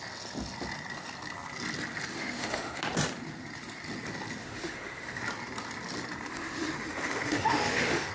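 Battery-powered TrackMaster Thomas toy engine running along plastic track, its small motor and gears whirring steadily with a thin high whine. A single sharp click about three seconds in.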